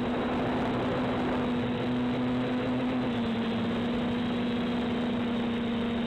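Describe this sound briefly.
Electric motor and propellers of an FPV aircraft, recorded on board: a loud, steady buzzing hum that dips slightly in pitch now and then.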